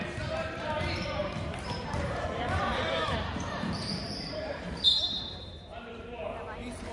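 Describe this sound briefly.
Basketball dribbled on a hardwood gym floor, with thuds echoing in a large gym, over the chatter of spectators.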